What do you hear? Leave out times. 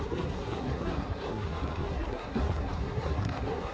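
Halo Rover hoverboard rolling over cracked asphalt: a steady rumble of the wheels on the rough surface.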